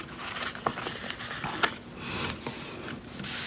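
Paper sticker sheets rustling and crinkling as stickers are handled: a few short, scratchy swishes, the longest near the end.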